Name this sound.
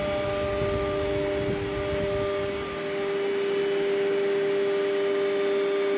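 testing machine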